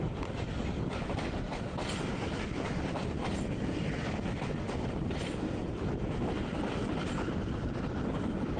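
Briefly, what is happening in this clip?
Passenger coaches of a steam-hauled train running along the line, heard out of an open carriage window: a steady rush of running noise with scattered sharp clicks of the wheels over the rail joints.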